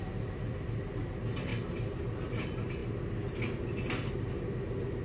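Diesel locomotive engine running with a steady drone as the locomotive moves slowly up to a passenger coach to be coupled. Several short metallic clinks come around the middle.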